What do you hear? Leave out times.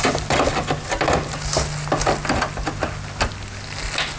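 Needle-nose pliers and a gloved hand working at the plastic mounting clips of a Mercedes-Benz A-Class LED headlight housing: a run of small irregular clicks, taps and scrapes as the clips are squeezed, over a steady low hum.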